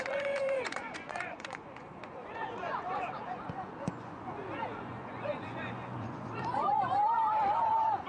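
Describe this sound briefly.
Scattered shouts from football players calling to each other on an open pitch, over a steady outdoor background hiss.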